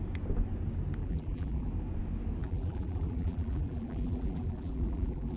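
Idling engine: a steady low hum, with a few faint short clicks on top.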